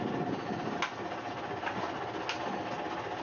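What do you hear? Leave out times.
Dive boat's engine running with a steady drone, with scattered knocks and clanks from scuba tanks and gear on the deck.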